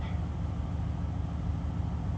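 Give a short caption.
Diesel regional train's engine running steadily, a loud low rumble heard inside the passenger cabin.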